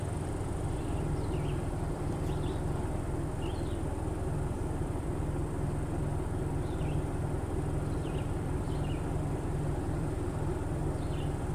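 Summer outdoor ambience: a steady high-pitched insect buzz, with short high chirps about once a second and a low hum underneath.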